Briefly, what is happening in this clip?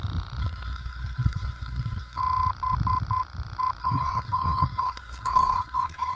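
Morse-code identifier of the Brookmans Park VOR aviation beacon received on a Malachite SDR radio.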